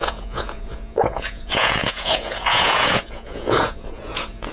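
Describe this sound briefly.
Crunching bites into a porous, frosty slab of rainbow-coloured ice, with chewing of the pieces in between. The crunches come irregularly.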